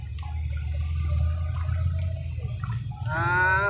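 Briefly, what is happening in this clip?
A steady low rumble with faint, scattered voices.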